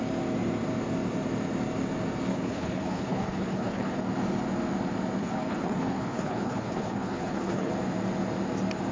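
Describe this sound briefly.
Airbus A380 cabin noise during the climb after take-off: a steady drone of the Engine Alliance GP7200 turbofans and rushing air.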